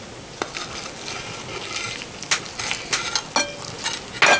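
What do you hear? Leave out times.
Kitchen handling sounds: scattered clinks and knocks of a metal bowl, enamel mug and kitchen knife being set down and handled.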